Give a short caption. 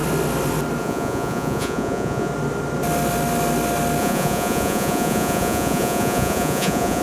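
Light scratching and clicking of hand work on a rusted iron artifact.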